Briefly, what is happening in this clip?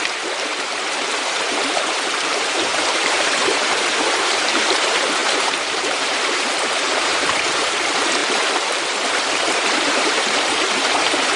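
River water rushing steadily, an even unbroken sound of flowing water.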